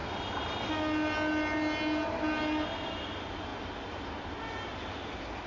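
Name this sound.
train horn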